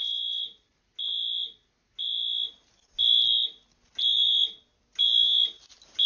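Fire alarm horn/strobe sounding a string of short, high-pitched beeps, about one a second. This is the walk-test pulse count that the panel sends out to signal which initiating point was just activated.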